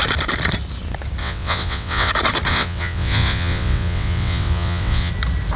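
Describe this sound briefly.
Hacksaw cutting through plastic PVC pipe.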